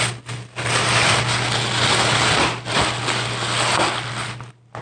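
Thin plastic bag rustling and crinkling as it is handled, with sharper crackles a little past halfway and again about four seconds in, and a short break near the end.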